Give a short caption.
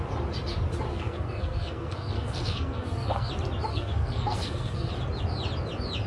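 Chickens in the background: a steady run of rapid, high, falling peeps with scattered clucks.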